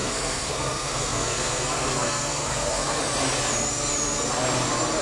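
Gaui Hurricane 200 micro electric RC helicopter in flight: a high, thin whine from its motor and rotors that wavers up and down in pitch, over a steady wash of noise.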